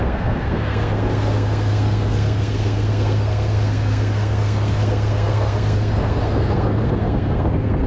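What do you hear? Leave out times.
Sightseeing boat's engine running with a steady low drone, under the rush of water and wind buffeting the microphone.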